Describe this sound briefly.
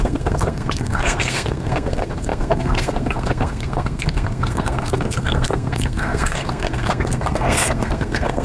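Close-miked eating of crumb-coated fried balls with a stretchy cheese filling: steady biting and chewing, full of small crisp crunches and mouth clicks.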